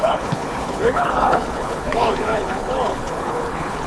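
Several distant voices shouting and calling over one another across a soccer field, from players and spectators, with a low rumble underneath.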